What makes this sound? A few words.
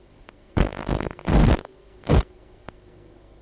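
FPV drone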